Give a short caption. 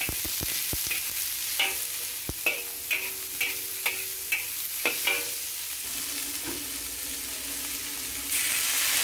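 Chopped string beans stir-frying in a black wok: a steady sizzle, with a metal spatula scraping and tapping against the wok in two long runs of quick strokes.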